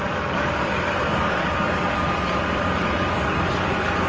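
Steady low hum of running machinery, with a faint steady high whine and loudness creeping up slightly.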